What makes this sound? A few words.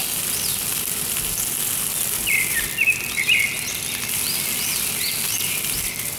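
sizzling food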